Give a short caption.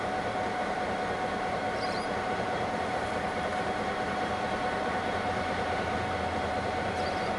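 Stationary V/Line G class and streamlined S class diesel-electric locomotives idling: a steady hum with a constant high whine that does not change in pitch. Faint bird chirps come now and then.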